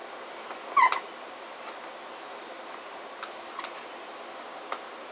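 Marker squeaking and tapping faintly on a small whiteboard as a drawing is made: a few short squeaks and clicks, the loudest about a second in.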